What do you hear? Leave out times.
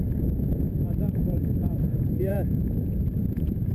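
Steady low rumble of wind buffeting the microphone of a camera on a moving bicycle, with tyre noise from a wet tarmac path; a short knock now and then.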